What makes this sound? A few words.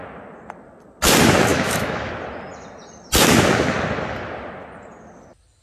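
rifle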